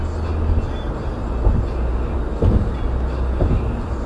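Road noise of a car driving at highway speed: a steady low rumble of tyres and engine, with a few thumps about a second apart near the middle.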